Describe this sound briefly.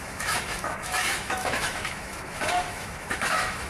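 Steady hiss of heavy rain, with a few irregular knocks and taps.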